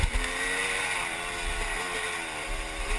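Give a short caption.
Yamaha motocross bike engine, heard from a GoPro on the rider while riding a dirt trail, revving up and falling back again and again with the throttle, with wind buffeting the microphone.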